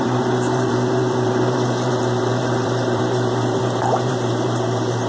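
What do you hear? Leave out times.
Steady electric hum and water noise from a saltwater aquarium's pump and filtration running, with a few faint clicks scattered through it.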